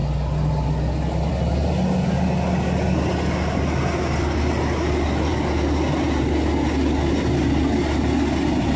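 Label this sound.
motor grader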